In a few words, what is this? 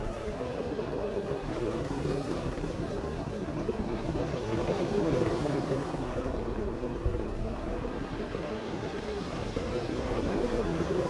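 sea waves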